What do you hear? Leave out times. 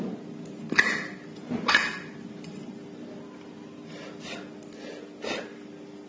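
Ceiling fan motor parts being handled: about six separate metallic clinks and knocks.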